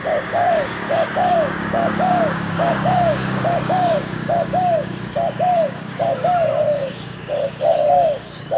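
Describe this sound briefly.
Spotted doves cooing over and over, short coos in quick groups of two or three with only brief gaps between groups.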